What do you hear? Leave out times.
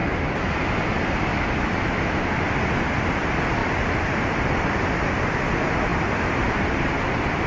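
Steady rushing of a muddy mountain river in spate, its white water churning over rocks and rapids.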